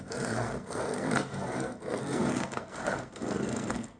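Serrated bread knife sawing back and forth through a loaf's thick, dark, crisp crust, a crackling rasp with each stroke. The sound of a well-baked crust, the kind a baker looks for in good bread.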